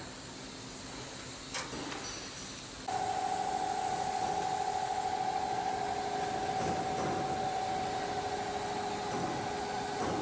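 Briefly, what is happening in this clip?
Packaging machinery operating: a steady hiss with scattered clicks and knocks.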